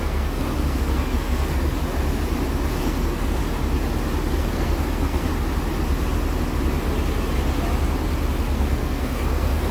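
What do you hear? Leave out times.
Tour boat's engines running steadily with a deep constant hum, under a rushing wash of wake water and wind.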